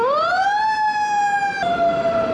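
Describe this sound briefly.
Fire truck responding.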